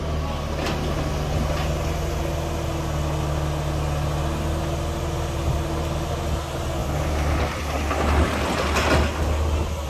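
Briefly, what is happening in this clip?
Kubota U55-4 mini excavator's diesel engine running while the boom, arm and coupler are worked hydraulically.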